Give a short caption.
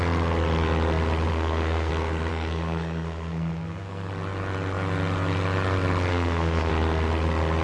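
Propeller aircraft engine drone as light planes fly past one after another, the engine pitch bending as each one passes.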